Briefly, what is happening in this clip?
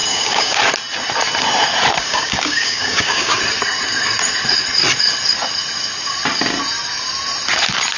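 Cardboard box and plastic packaging being handled and opened by hand: rustling and scraping, with frequent small knocks and clicks.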